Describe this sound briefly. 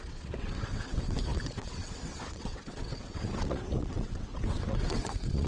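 Mountain bike descending a dirt forest trail at speed: wind rushing over the microphone and tyre rumble.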